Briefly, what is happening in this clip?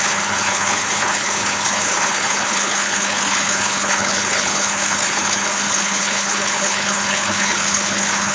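Screw compressor running steadily: a loud, even machine drone with a constant low hum.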